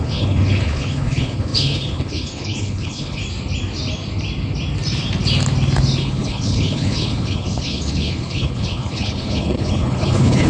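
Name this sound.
chirping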